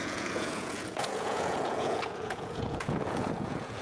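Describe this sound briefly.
Skateboard wheels rolling over concrete, broken by several sharp clacks of the board popping and landing.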